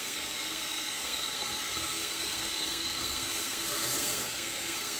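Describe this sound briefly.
Freddy EcoVac 2 kW coolant recycling vacuum running steadily, sucking chips and coolant through its hose, with a thin high whine that rises slowly.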